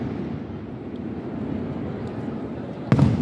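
Aerial firework shells bursting: a bang right at the start and another about three seconds in, with a low rumble from the display between them.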